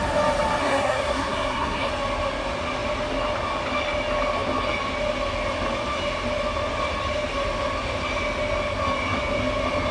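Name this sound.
passenger train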